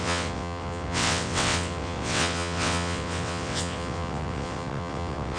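Cloth and a bag being handled, rustling in several short bursts, over a steady low hum.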